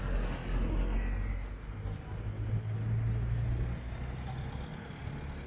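Engine and road noise of a moving songtaew pickup-truck bus, heard from its open rear passenger bed: a steady low rumble with tyre and wind noise, the engine note swelling in the middle and easing off again.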